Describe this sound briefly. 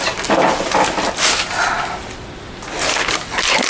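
Clear plastic bag crinkling as hands handle it.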